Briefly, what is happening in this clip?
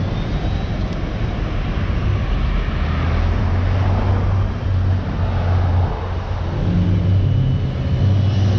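Road traffic on a busy city street: cars and a bus driving past, a steady mix of engine hum and tyre noise that swells louder several times as vehicles pass close.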